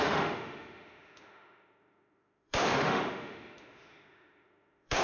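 Three rifle shots from a MAS 49/56 semi-automatic rifle in 7.5×54mm French, fired slowly about two and a half to three seconds apart, the last near the end. Each sharp report rings on for a second or more.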